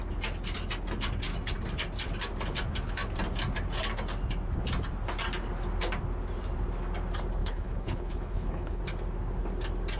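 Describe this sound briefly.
Ratchet strap being cranked down over a pickup's wheel on a car-hauler deck.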